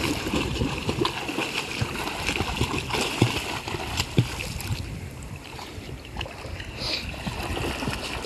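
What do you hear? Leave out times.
Irregular splashing of a child kicking and paddling in shallow sea water.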